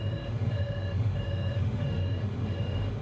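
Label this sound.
variometer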